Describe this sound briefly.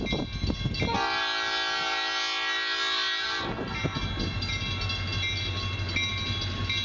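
EMD GP38 diesel locomotive sounding its horn for a grade crossing.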